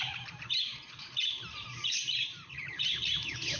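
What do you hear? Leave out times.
Male budgerigar chattering in a rapid, unbroken stream of short high chirps, squawks and warbles.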